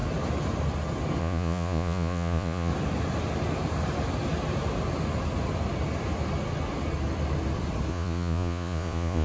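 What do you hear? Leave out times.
A vehicle engine running steadily while moving along a dirt road, with wind rushing over the microphone.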